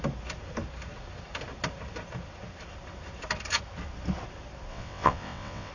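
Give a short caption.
Scattered clicks and light knocks of a hand driver working a 7mm screw out of the plastic lower dash trim, over a low steady rumble.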